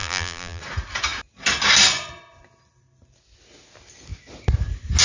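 A Shetland sheep nosing at a handheld phone: rustling and bumping on the microphone, with two loud bursts, one about one and a half seconds in and one near the end.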